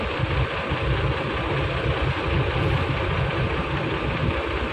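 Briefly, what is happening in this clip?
Heavy dump truck's diesel engine running steadily at low speed as the truck creeps into a ferry's vehicle deck.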